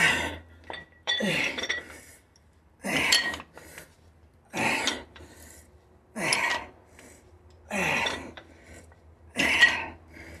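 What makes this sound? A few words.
exercise breathing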